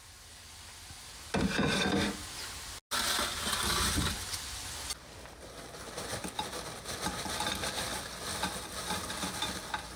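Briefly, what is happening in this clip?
Dishes and food being handled on a table: fries and chicken tenders shuffled around a plate, with rustling and light clattering, and a few sharp knocks of dishes set down.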